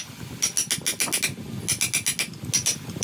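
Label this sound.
mallet and chisel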